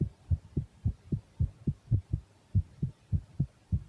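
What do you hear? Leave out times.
A woman's heartbeat picked up by a microphone against her chest.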